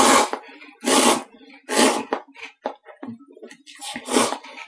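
Instant cup noodles slurped up through chopsticks: a run of short, sharp slurps about a second apart, with a break about three seconds in.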